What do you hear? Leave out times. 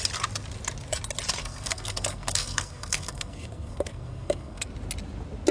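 Utensils clattering and clinking against bowls and containers while a Thai spicy salad (yum) is mixed and served.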